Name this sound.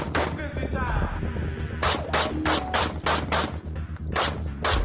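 handgun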